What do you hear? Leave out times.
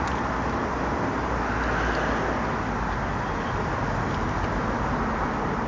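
Distant freeway traffic.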